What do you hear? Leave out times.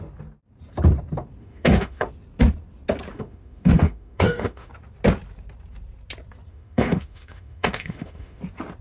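Scattered knocks and thunks of things being handled.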